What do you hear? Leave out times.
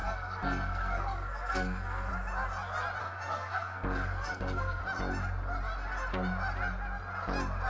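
A large flock of Canada geese honking continuously, many calls overlapping one another.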